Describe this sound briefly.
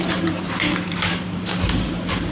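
Paper rustling and crinkling as the pages of a spiral-bound scrapbook are handled and pasted paper flaps lifted.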